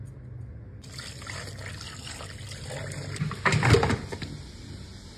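Broth pouring and trickling into a stainless-steel colander as cooked sheep's head and trotters are tipped in from the pot. The loudest moment is a splash about three and a half seconds in.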